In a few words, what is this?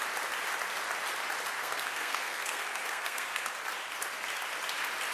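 applause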